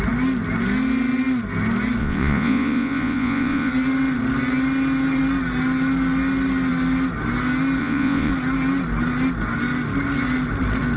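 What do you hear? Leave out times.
Polaris snowmobile's two-stroke engine running hard under throttle, loud.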